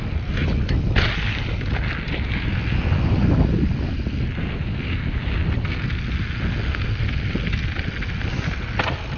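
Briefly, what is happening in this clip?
Wind buffeting the microphone of a camera on a moving mountain bike, over a low rumble from the tyres.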